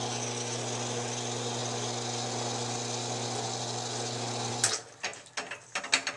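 Bunn ES-1A heat-exchanger espresso machine running a five-second group purge: a steady pump hum and hot water rushing from the group head, flushing overheated water out of the heat exchanger. It cuts off suddenly, followed by a run of sharp metal clicks and knocks as the tamped filter basket and portafilter are handled.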